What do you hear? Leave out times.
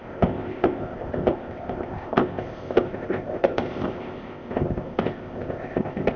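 New Year's Eve fireworks going off across a city.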